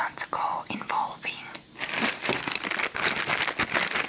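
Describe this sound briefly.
A woman whispering close to the microphone in short phrases with brief pauses.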